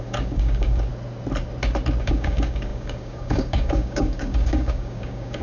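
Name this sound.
keyboard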